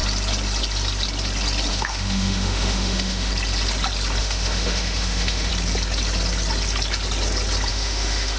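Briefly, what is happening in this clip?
Water trickling and splashing in a large goldfish tank as a hand net is worked through it to catch fry, over a steady low hum from the aquarium air pump.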